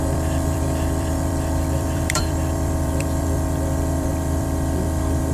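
A steady low mechanical hum made of several constant tones, broken by a sharp double click about two seconds in.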